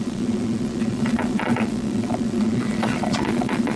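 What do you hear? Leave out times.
Small sharp clicks and taps of fingers handling and turning a vintage Waterman 754 fountain pen barrel.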